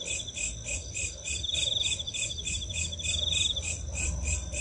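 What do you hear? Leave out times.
Night insects calling together.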